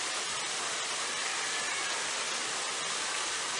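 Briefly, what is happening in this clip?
Steady rushing water, an even continuous noise.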